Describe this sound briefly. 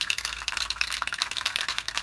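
Hand-sanding of a classic Mini's steel rear body panel: a steady scratchy rubbing of abrasive over paint and filler, scuffing the surface in preparation for paint.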